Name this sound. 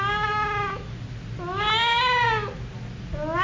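cat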